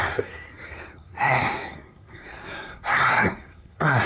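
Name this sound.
breathing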